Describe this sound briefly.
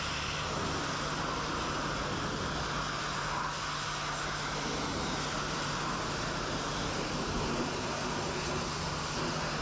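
High-pressure car wash wand spraying water against a truck's tyre and bodywork: a steady hissing spray with a low hum underneath.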